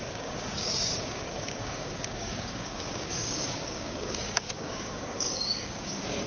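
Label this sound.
bird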